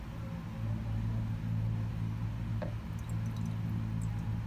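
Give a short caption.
Water pouring from a plastic jug into the priming port of a surface water pump, refilling the pump casing so that a pump which lost its prime by drawing air can restart. A steady low electrical hum runs underneath and is the loudest sound.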